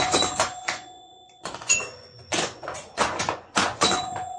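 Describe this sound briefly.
Bally Old Chicago electromechanical pinball machine in play: scoring chimes ringing over the clatter of score reels and relays and the thunks of flippers and bumpers.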